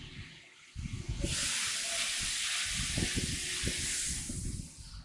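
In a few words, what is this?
compressed air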